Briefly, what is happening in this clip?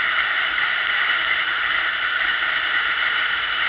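Steady, thin rushing noise of a motorcycle riding along at road speed: wind, road and engine noise picked up by a camera mounted on the bike, with no bass and a few small ticks.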